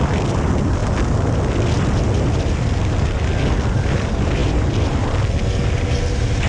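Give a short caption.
Dirt bike engine running at speed under heavy wind noise on a helmet-mounted microphone.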